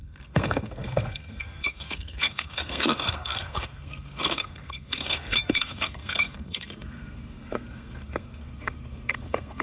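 Stones and packed dirt being scraped and dug out of a plastic irrigation valve box with a hand trowel and fingers: irregular scrapes and crunches with sharp clinks of stones knocking together, busier in the first half and thinning to scattered clicks later.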